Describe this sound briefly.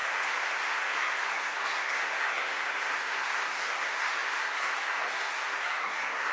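Concert audience applauding, a dense, steady round of clapping that stays at an even level.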